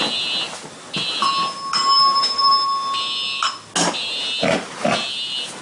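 Simplex TrueAlert fire alarm horns sounding repeated buzzy blasts of about half a second each, mostly about a second apart. A steady higher tone sounds for about two seconds in the middle, and a few sharp knocks come in the second half.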